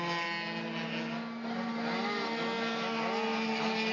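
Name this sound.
scooter engine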